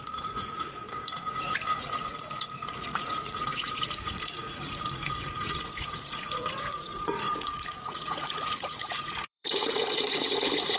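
A thin stream of running water pours and splashes into a glazed clay dish as the dish is rinsed and fills. The sound drops out for a moment about nine and a half seconds in, then returns louder, with more splashing.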